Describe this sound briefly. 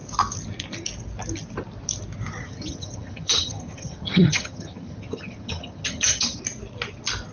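Close-up mouth sounds of eating saucy chicken wings: wet chewing and irregular lip smacks.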